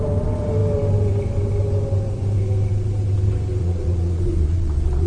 Hotel International, Zagreb
draught in the corridor 9thfloor and the sound from the open window
City of Zagreb, Croatia, 9 June